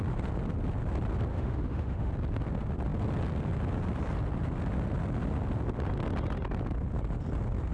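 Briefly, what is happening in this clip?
Steady, loud wind buffeting the microphone of a camera on an Indian Chieftain motorcycle at highway speed, mixed with the bike's running and road noise.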